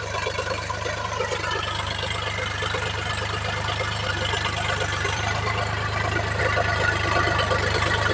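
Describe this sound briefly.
Sonalika 42 hp tractor's diesel engine running steadily under load while it drives a rotary tiller through the soil, growing louder as the tractor comes close, with the tiller's churning clatter mixed in.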